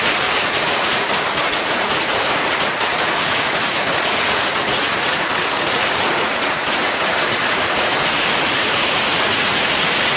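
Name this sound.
firecracker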